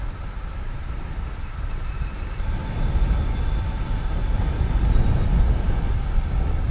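Motor vehicle running on the road, a steady low rumble with some road and wind noise, growing slightly louder about halfway through.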